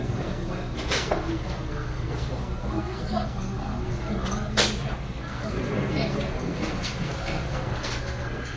Sao Paulo, Liberdade, small restaurant
- Liberdade, São Paulo, Brazil